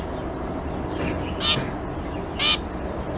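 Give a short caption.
Zebra finches at a wicker nest with newly hatched chicks: scattered short chirps and scratchy rustles.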